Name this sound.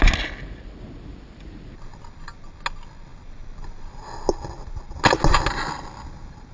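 shotgun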